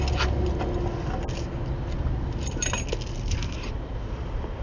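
Metal jingling and clinking in quick, irregular bursts that stop a little before the end, over a steady low engine rumble.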